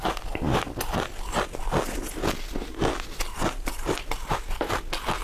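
Hard ice being bitten and chewed close to the microphone: a rapid, irregular run of sharp crunching cracks.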